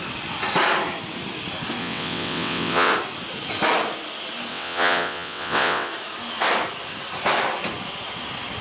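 Steam locomotive exhaust chuffing as the engine gets under way. About seven sharp hissing chuffs come closer and closer together over a steady background hiss.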